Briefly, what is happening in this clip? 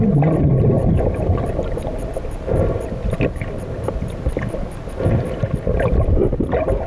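Muffled underwater water noise: water sloshing and gurgling around the camera, surging irregularly, over a steady low drone.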